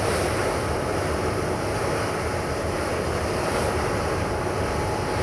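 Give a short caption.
Wind buffeting the microphone over rough, wave-washed harbour water, steady throughout, with a faint hum from the engines of a high-speed catamaran ferry passing close by.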